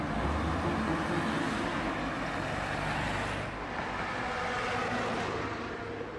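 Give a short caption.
City street traffic.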